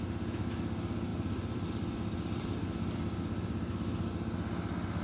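An engine idling steadily, a low, even drone that does not change.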